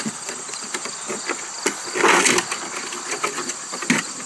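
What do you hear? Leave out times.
A golden retriever puppy's paws and claws scrabbling on the steps of a plastic toddler slide as it climbs: scattered knocks and clicks.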